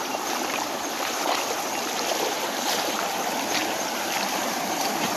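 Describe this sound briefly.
Muddy rainwater runoff rushing steadily down a stony dirt track.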